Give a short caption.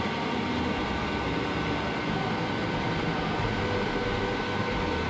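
Olive oil mill machinery running steadily: a loud, even hum with several steady whining tones, from the vertical centrifuge spinning the olive oil off the paste.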